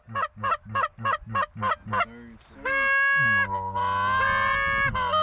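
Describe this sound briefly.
Canada goose honking.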